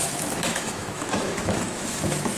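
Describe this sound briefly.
Cardboard product box being handled and turned over in the hands.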